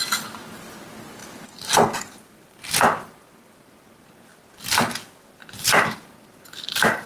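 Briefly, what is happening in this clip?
Kitchen knife chopping soaked bracken fern stems on a wooden cutting board.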